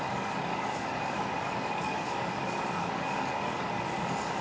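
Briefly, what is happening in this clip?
Glass studio furnace burners and blowers running with a steady noise and a constant hum.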